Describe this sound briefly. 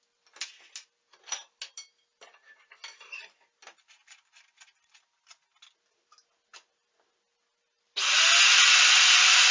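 Clicks and knocks as a metal tube is handled and clamped in a pipe vise.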